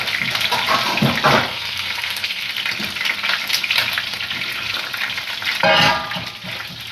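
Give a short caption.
Chicken feet, beef and fish sizzling as they fry in a pan.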